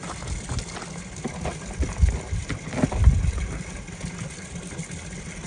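Horse walking over muddy ground, its hooves giving faint, irregular soft thumps, with wind buffeting the microphone.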